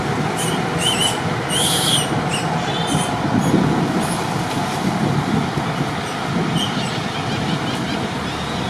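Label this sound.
ambient noise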